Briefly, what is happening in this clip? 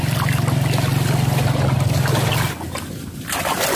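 Shallow muddy water sloshing and dripping around wading legs and woven bamboo baskets, with small splashes and drips.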